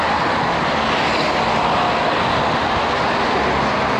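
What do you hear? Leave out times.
Road traffic heard from a bicycle riding in traffic: a steady noise of passing vehicles and engine rumble.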